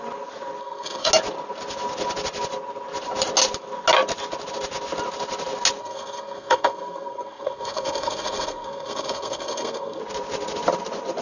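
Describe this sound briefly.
Baking paper and sheets of filo pastry rustling as they are spread by hand in a metal baking tray.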